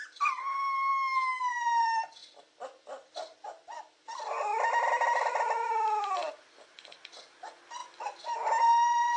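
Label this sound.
dog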